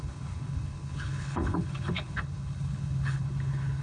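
Steel test plate being lowered back into a plastic bucket of rust-remover bath: a light knock about one and a half seconds in, then a few faint clicks, over a steady low hum.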